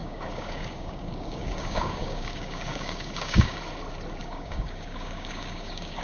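Water sloshing and trickling as an African bush elephant bull wades and stirs a muddy waterhole, over a steady low rumble. A single thump stands out about three seconds in.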